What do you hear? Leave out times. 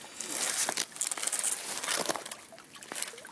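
Canal water sloshing and trickling off a sunken bicycle as it is hauled up against a quay wall on a rope.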